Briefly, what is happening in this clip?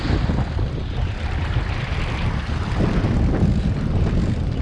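Twin Suzuki outboard motors running steadily under way, a constant low rumble, with wind buffeting the microphone and water rushing past the stern.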